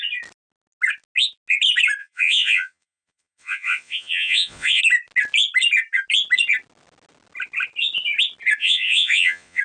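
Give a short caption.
Birds chirping in short repeated bursts.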